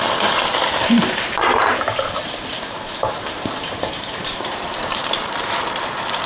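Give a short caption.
Hake fish cakes sizzling steadily in hot oil in a frying pan, with a metal fork scraping and clinking in a bowl of leftover fish mince.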